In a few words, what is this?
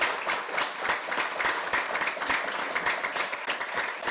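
applause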